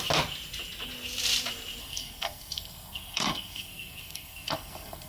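Sharp clicks and knocks of a hand tool and the hood's gas strut being handled in the engine bay. A loud double knock comes just after the start, a strong one about three and a half seconds in, and a lighter one near the end.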